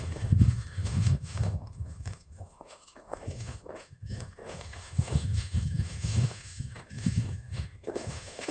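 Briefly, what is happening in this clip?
A measuring wheel rolling and footsteps moving over grass and dry leaves, with irregular clicks and rustling.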